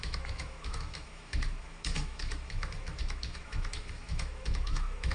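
Computer keyboard being typed on: a run of quick, irregular key clicks as a search term is typed in.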